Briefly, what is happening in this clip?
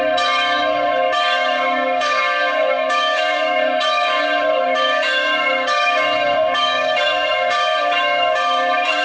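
Chapel bells ringing in full peal (plenum), all the bells sounding together.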